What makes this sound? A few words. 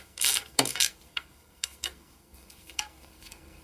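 ratchet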